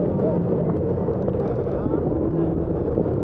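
Street traffic noise heard from a moving bicycle: a steady low rumble, with people's voices faintly mixed in.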